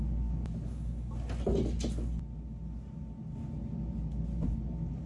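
Pillows and bedding being handled while a bed is made: a soft thump and rustle of fabric a little under two seconds in, the loudest moment, over a steady low hum.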